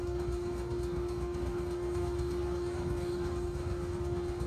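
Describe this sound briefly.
An engine running steadily at a constant speed, with a strong unchanging hum.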